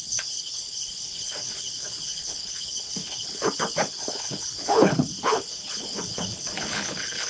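Night insects chirping steadily in high, pulsing trills. A cluster of knocks and bumps comes around the middle as a plastic storage box is carried and set down on the wooden plank floor.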